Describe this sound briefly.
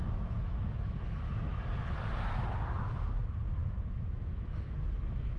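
Steady low rumble of wind buffeting the microphone of a moving bicycle.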